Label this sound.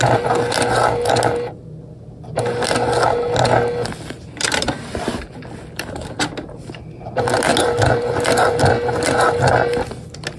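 sewing machine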